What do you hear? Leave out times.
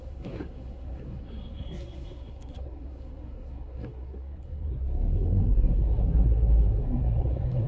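Road vehicle's engine running with a steady low hum.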